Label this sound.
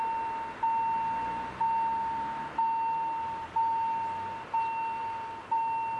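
crossing bell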